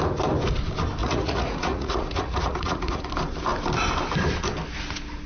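Screwdriver working the terminal screws on an electric dryer's power-cord terminal block: a run of small, irregular metallic clicks and scrapes, a little louder about four seconds in, as the wires are loosened to be moved.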